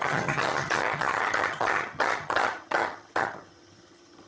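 Audience applause with distinct individual claps, thinning out and stopping about three seconds in, leaving a faint steady room hum.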